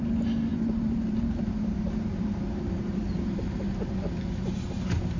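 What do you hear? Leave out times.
Car engine idling with a steady low hum, heard from inside the cabin.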